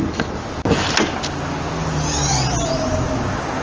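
Audi SQ8 hood release lever pulled inside the cabin: a few light plastic clicks, then a single sharp click about a second in as the hood latch lets go. After that a steady low hum and a soft hiss carry on.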